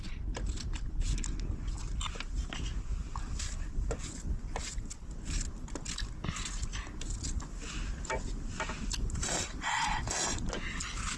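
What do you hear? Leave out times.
Small knife cutting and peeling a ripe tomato by hand: scattered soft clicks and cutting sounds.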